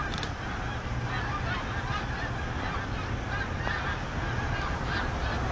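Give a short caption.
A large flock of snow geese calling as it flies overhead.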